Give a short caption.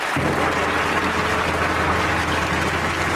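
Studio audience applauding steadily.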